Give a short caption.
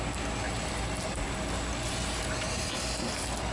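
Fillet knife slicing the bloodline out of a raw kingfish fillet, with a few faint clicks of the blade against the cutting board, over a steady low rumble.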